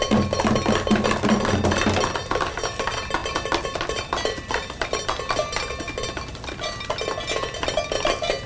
Rain as leaded falling petals (or an ancient sardinian shamanic ritual))
Province of Carbonia-Iglesias, Italy